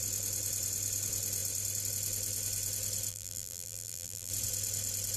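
Laboratory high-speed disperser running steadily: a motor hum with a constant high hiss as its spinning shaft and blade mix latex paint in a plastic bucket.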